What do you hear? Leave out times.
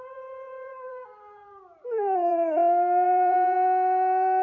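Husky howling: a quieter, wavering howl first.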